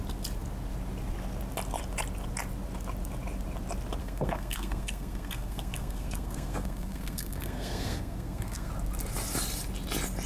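Biting and chewing of crispy fried chicken coated in wet, spicy sauce: a run of short crunches and wet mouth clicks, with one louder crunch about halfway through.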